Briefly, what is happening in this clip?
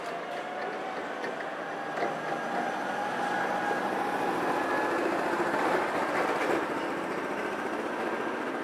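Forklift running as it carries a heavy steel column.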